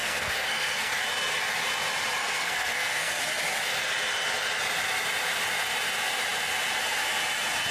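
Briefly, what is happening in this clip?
Dry Bar Double Shot Oval blow dryer brush running on hair: a steady rush of hot air with a thin high motor whine.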